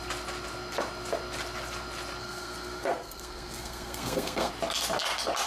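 A puppy handling a plastic water bottle and jumping off a couch: a few scattered knocks, a sharper knock about two and a half seconds in, then a flurry of clatter and scuffing a little later.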